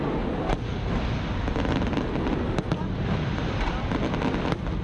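Aerial fireworks going off in a continuous barrage: a steady low rumble of booms under many sharp crackling pops.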